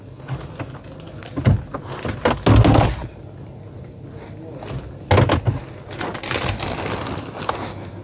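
Plastic glovebox lid on a Toyota Innova Crysta's dashboard opened and shut: a few hollow plastic clunks, the loudest cluster about two and a half seconds in and another about five seconds in, followed by a soft rustle.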